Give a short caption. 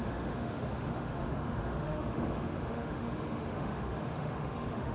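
Tokaido Shinkansen N700A train pulling into the station, with steady running noise and a high whine.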